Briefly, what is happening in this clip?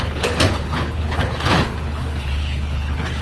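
Crawler excavator's diesel engine running steadily, with repeated sharp metallic clanks and knocks as the boom and bucket work.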